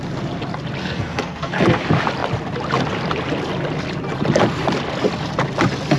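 Boat's outboard motor running at low trolling speed, a steady low hum, with a few short knocks about one and a half, four and a half and five and a half seconds in.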